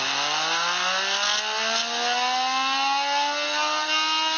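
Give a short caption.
Small handheld pen torch hissing steadily, its flame aimed at a spinning fidget spinner, with a whirring tone from the spinner that climbs steadily in pitch.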